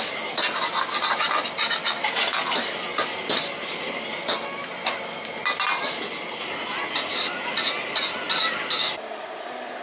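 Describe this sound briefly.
Metal ladle clanking and scraping rapidly against a wok while stir-frying, with the food sizzling.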